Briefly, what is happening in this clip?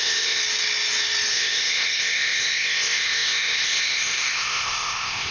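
Electric angle grinder running with a steady motor whine, its disc grinding the welded joints of a steel tube frame with a harsh scraping hiss.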